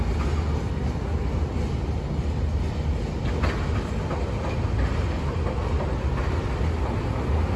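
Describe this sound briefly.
Hiroshima Electric Railway streetcar running on street-embedded rails, a low rumble of wheels and running gear that grows steadily louder as the tram comes up to the stop and passes close by.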